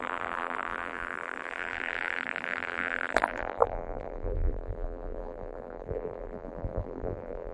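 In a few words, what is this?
stream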